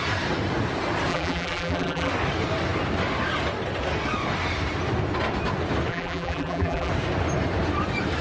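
Loaded covered grain hopper cars of a freight train rolling past close by, steel wheels running on the rails in a loud, steady rolling noise.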